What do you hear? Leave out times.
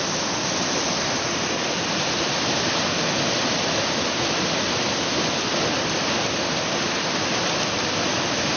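Whitewater river rapids rushing steadily, a dense, unbroken wash of water noise.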